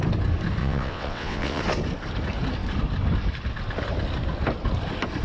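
Wind buffeting the microphone over the wash of the sea around a small open fishing boat, with a few scattered knocks and clicks as a plastic case is handled.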